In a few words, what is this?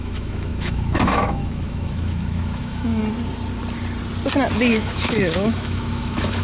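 car hatch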